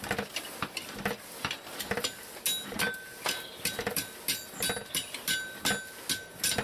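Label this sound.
anvil hammering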